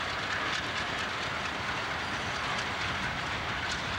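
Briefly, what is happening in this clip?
Freight train with diesel locomotives rolling slowly past, with steady rumbling and wheels clicking over rail joints.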